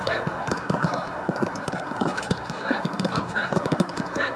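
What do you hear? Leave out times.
Footballs being kicked and passed on a grass pitch: a run of short, sharp thuds at irregular intervals.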